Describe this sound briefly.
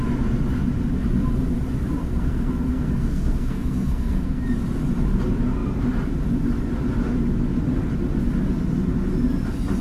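Taiwan Railways DRC1000-series diesel railcar running steadily at about 37 km/h up a gentle grade, heard from inside the car: a loud, even diesel and running-gear rumble with wheel-on-rail noise and a few faint clicks.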